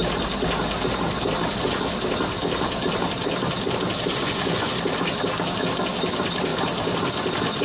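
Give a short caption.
Three Cotswold Heritage model steam engines running together on live steam.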